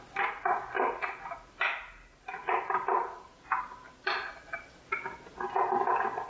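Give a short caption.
A paintbrush working paint over a plaster bas-relief.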